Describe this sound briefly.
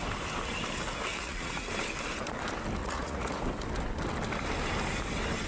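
Steady wind rush on the microphone of an action camera riding a mountain bike downhill, mixed with the rumble of knobby tyres rolling over a dirt and gravel trail, with a few faint clicks and rattles.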